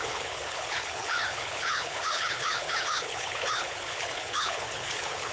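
A bird calling repeatedly: about nine short calls in irregular groups, each rising and then falling in pitch, over a steady background hiss.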